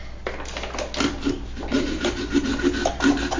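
Small serrated pumpkin-carving saw sawing through the wall of a pumpkin in a run of short back-and-forth strokes.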